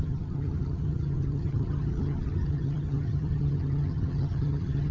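Steady low background rumble, with no distinct sounds standing out over it.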